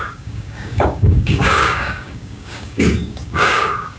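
Hard, breathy exhalations of people straining through a leg-raise ab exercise: three short puffs about two seconds apart, with a soft low thump about a second in.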